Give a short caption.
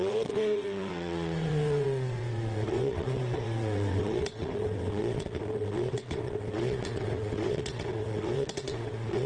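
Ford Focus RS Mk3's 2.3 EcoBoost turbocharged four-cylinder revved again and again at standstill through a Scorpion cat-back exhaust, each rev rising and falling quickly, with crackles in between.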